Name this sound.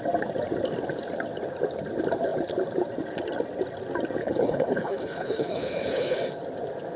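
scuba bubbles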